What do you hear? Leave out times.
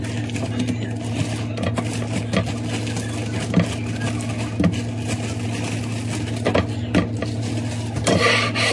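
Packaging and bakeware being handled: a cardboard box and a plastic bread bag crinkling, with irregular clicks and knocks as slices of Texas Toast are laid on a foil-lined metal sheet pan.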